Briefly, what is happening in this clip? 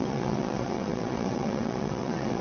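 Steady, loud drone of a vehicle in motion: a low engine hum under a constant rushing noise, unchanging throughout.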